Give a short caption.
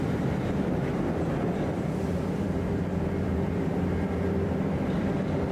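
Kinshofer hydraulic drum cutter on a Terex Fuchs MHL 350 grinding salt off a tunnel face. The grinding is heard as a loud, steady drone over the machine's running hum.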